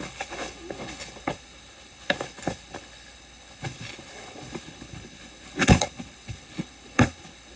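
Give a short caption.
Handling noise from an Apache 3800 plastic hard case and its contents: irregular rustling and scraping of foam padding and cables.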